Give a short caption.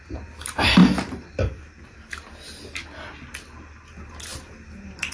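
Eating snail curry.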